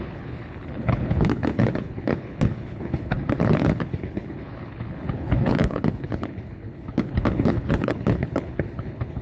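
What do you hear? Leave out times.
Fireworks display: a dense, continuous barrage of shell bursts, bangs and crackle.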